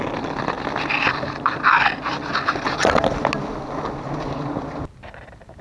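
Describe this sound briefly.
A knife scraping and crunching through a wild giant honey bee comb over a steady low hum of bees.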